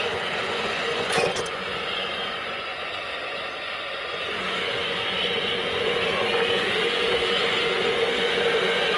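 Battery-powered electric motor and gearing of a Playmobil radio-controlled freight train locomotive running along plastic track, a steady whirr, with one sharp click about a second in.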